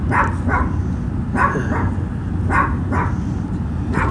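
A dog barking: short, sharp barks repeated every second or so, often in pairs, over a steady low hum.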